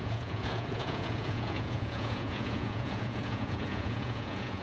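Engine, road and wind noise from the open rear passenger cabin of a moving songthaew-style pickup taxi: a steady low drone with dense rattling, fading toward the end.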